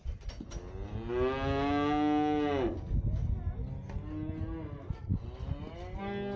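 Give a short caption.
Beef cattle mooing: a string of long, drawn-out calls from several animals, one after another.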